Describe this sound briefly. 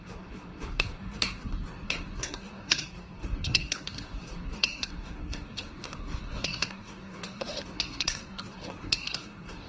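Metal spoon clinking and scraping against a ceramic plate of rice, in many irregular light clicks.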